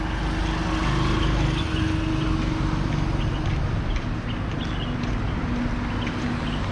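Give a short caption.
Road traffic.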